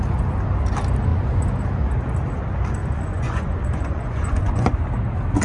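Keys jangling on a key ring, with a few short sharp clicks as the truck's cab door is unlocked, over a steady low rumble.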